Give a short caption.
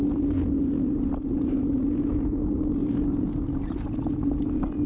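Wind and road noise on the camera microphone of a moving bicycle.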